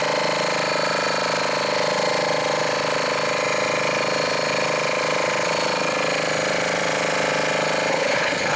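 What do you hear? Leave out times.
A fishing boat's engine running at a steady speed, a loud, even drone with a pulsing knock.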